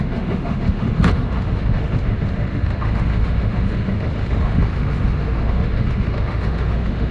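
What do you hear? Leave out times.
Boat engine idling steadily with a low hum.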